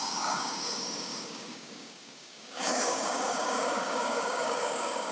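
A woman's deep, slow belly breathing close to the microphone: two long breaths, the second louder, starting abruptly about two and a half seconds in.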